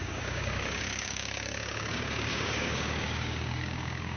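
Motor vehicle engine idling with a steady low hum, while a broad hiss swells and fades about one to three seconds in.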